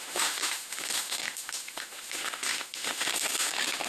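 Clear plastic bag of pecan nuts crinkling as it is handled, a run of irregular crackles that gets busiest about three and a half seconds in.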